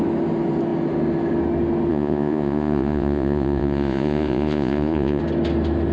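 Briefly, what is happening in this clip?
Bobcat E26 mini excavator's diesel engine running at a steady pitch at working throttle, heard from the operator's seat.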